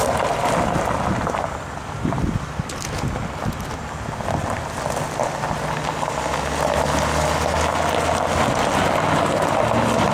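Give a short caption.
Chevrolet Silverado 3500 work truck's engine running.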